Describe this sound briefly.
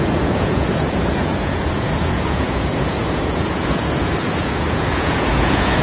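Surf breaking and washing up a sandy beach, with wind rushing on the microphone.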